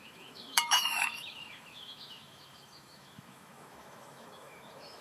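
Quick ringing clinks of porcelain about a second in, then faint scattered bird chirps.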